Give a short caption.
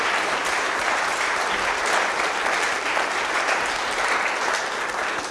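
Audience applauding.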